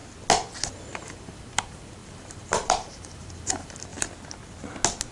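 Fingers and nails picking at the edge of a plastic Blu-ray case, trying to pry it open: irregular sharp plastic clicks and taps.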